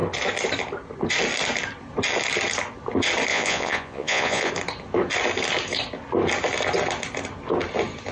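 A man chugging a bottle of beer: a steady run of gulps, a little over one a second.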